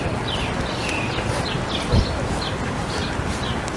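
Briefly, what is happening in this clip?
Footsteps of a person and a dog walking.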